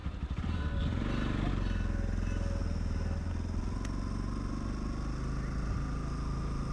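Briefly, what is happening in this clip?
Motorcycle engine running steadily as the bike rides along, heard from on the bike.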